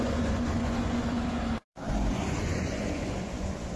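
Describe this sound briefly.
Vintage WWII military vehicles driving past one after another, their engines running with a steady low hum that swells as each one passes.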